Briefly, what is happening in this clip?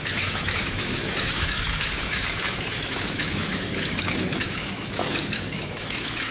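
Rapid, overlapping clicks of many press photographers' camera shutters and motor drives, firing continuously.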